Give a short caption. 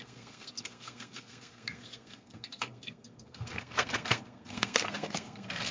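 Plastic zip-top bag crinkling and rustling as it is handled and shaken with flour and chicken pieces inside, in irregular bursts.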